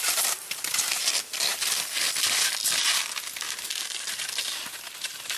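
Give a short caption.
Touring skis with climbing skins sliding and crunching over crusty snow, with pole plants.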